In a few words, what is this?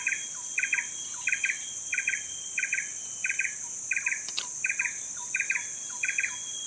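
insect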